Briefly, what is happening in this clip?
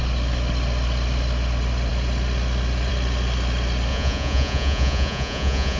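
Caterpillar D4H crawler dozer's diesel engine running steadily while the dozer works the dirt.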